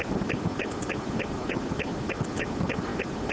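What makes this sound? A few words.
ticking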